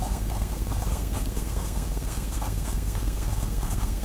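Pen writing a word on squared paper: faint, quick scratching strokes of the tip on the paper.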